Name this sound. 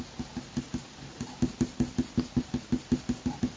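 coloured pencil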